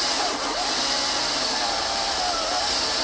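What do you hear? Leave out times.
Greenworks 82CS34 82V cordless electric chainsaw cutting through a thick red oak log, its motor pitch wavering under load.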